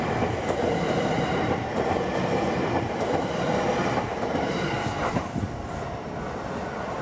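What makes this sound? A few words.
level crossing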